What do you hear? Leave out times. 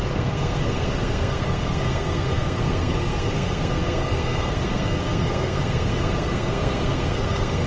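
Steady cockpit noise of an Airbus A320 standing with both engines idling: a low rumble and air-conditioning hiss with several constant high tones.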